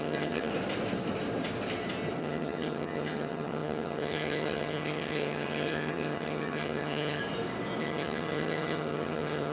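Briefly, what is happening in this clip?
Bombardier T1 subway car running at speed, heard from inside the car: a continuous rumble of wheels on rail.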